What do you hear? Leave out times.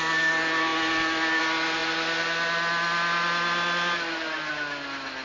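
Aprilia RS50's 50cc water-cooled two-stroke engine held flat out at a steady high pitch on a roller dyno top-speed test.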